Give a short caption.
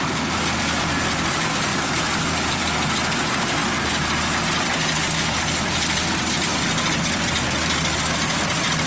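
Kubota DC70 rice combine harvester running steadily as it harvests. Its diesel engine gives a low, steady hum that swells and eases slightly, with an even hiss of machinery above it.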